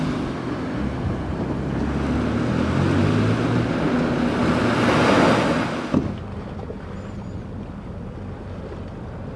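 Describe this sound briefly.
Waves washing on the shore, with wind buffeting the microphone.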